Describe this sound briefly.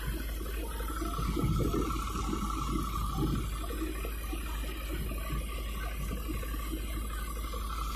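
Stationary mustard thresher, driven off the PTO of a Farmtrac 60 EPI PowerMaxx tractor, running under load: a steady rushing din with irregular crackling as bundles of mustard stalks are fed into the drum.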